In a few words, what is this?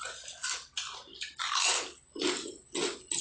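chewing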